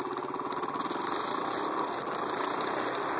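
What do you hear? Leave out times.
Yamaha WR250X's single-cylinder four-stroke engine pulling away.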